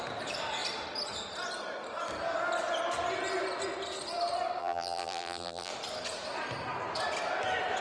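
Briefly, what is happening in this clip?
Basketball arena during live play: a crowd chanting together, with a basketball bouncing on the hardwood court.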